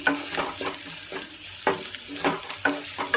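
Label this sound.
stirring spatula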